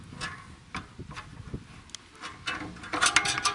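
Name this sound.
metal parts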